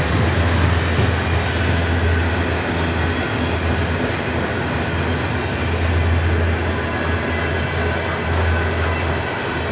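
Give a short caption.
Freight train of covered grain hopper cars rolling past, with a steady rumble and the clickety-clack of steel wheels over rail joints.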